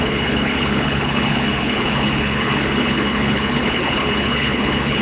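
Hot oil sizzling steadily around a round of dough frying in a pan, over a constant low hum.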